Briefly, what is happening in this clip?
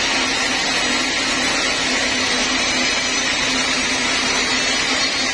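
Band sawmill running, its blade cutting lengthwise through a log: a loud, steady machine noise.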